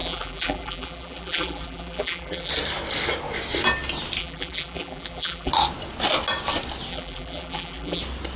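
Close-miked eating sounds: chewing and wet mouth clicks and smacks, with a spoon clicking and scraping on a plate as spoonfuls of kottu are taken. Sharp clicks come scattered throughout, loudest about two and six and a half seconds in.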